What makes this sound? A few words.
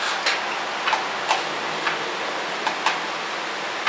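clicks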